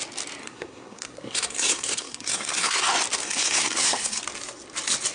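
Tissue paper rustling and crinkling in irregular bursts of crackles as it is handled around a doll's shoe box.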